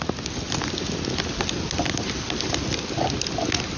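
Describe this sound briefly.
Wood campfire crackling: irregular sharp pops and snaps over a low hiss.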